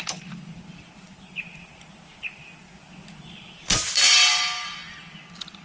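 FX Impact .30-calibre PCP air rifle firing once, about four seconds in, with a sharp crack. A fraction of a second later comes a metallic ring from the pellet striking the target downrange, fading over about a second. A sharp click comes just after the start.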